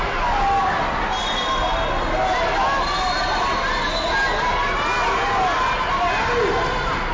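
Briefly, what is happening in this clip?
Sports-hall din from a wrestling tournament: many overlapping voices of coaches and spectators talking and shouting, with occasional thuds and short high-pitched tones now and then.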